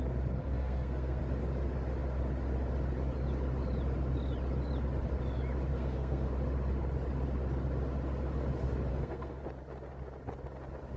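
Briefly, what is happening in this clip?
Steady engine drone and road noise inside a moving road vehicle.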